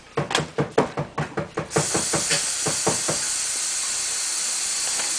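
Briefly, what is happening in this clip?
A quick run of knocks and clatters.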